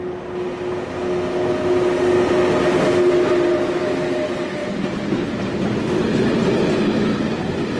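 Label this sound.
freight train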